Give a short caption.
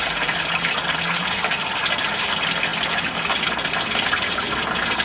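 Garden pond waterfall: a stream of water pouring from a fountain spout into the pond, splashing steadily.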